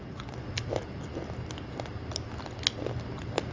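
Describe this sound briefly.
Close-miked biting and chewing of crunchy, water-soaked pieces. Sharp crunches are scattered through.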